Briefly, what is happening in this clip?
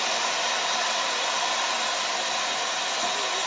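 Standing Mallet tank steam locomotive hissing steadily as it blows off steam.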